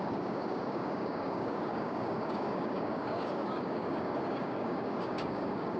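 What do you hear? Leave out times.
Airliner cabin noise in flight: a loud, steady, even rush of engine and airflow noise that does not change, with occasional faint clicks over it.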